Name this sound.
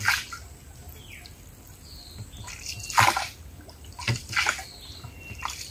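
water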